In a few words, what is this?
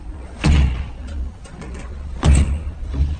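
footsteps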